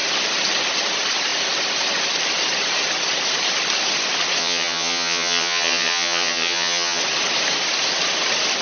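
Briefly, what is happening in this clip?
Rain falling steadily on grass and tree leaves: an even hiss that holds without a break.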